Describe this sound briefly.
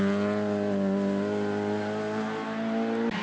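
Suzuki Swift rally car's engine revving hard as it accelerates through a bend.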